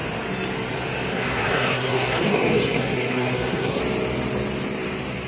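A motor vehicle running close by, swelling to its loudest about two and a half seconds in and then fading as it passes, with a brief high tone about one and a half seconds in.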